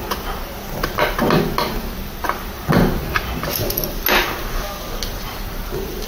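Small clicks and light knocks from handling a rebuildable vape tank's small metal parts on a wooden table: three light clicks, then a duller knock about three seconds in as the deck is set down, and a sharper click a second later.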